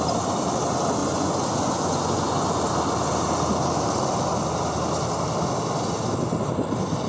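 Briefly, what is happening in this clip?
Kartar 4000 combine harvester running while it cuts wheat.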